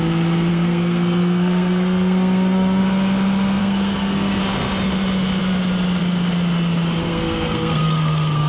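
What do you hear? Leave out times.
Motorcycle engine running hard at road speed, its pitch rising and falling with the throttle, with a few brief breaks in the revs.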